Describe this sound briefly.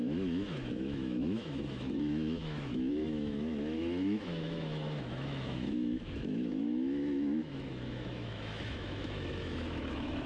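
KTM 300 two-stroke enduro motorcycle heard from on board while being ridden off-road: the engine climbs and drops in pitch over and over as the throttle is opened and closed.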